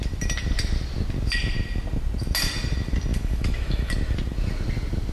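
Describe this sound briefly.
Light metallic clinks and ticks as a thrust bearing shell is handled and seated into an engine's number three main bearing cap: several short ringing clicks.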